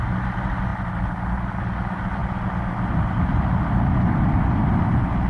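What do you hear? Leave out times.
Engines and propellers of hot-air airships droning steadily.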